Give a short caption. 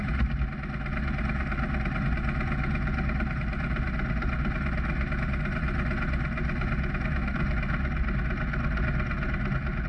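Motorcycle engine idling steadily.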